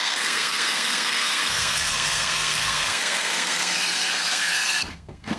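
Angle grinder with a polishing wheel running against a cast aluminum car wheel, smoothing the rough marks left by the flap disc. It makes a steady, loud grinding hiss that stops about four and a half seconds in.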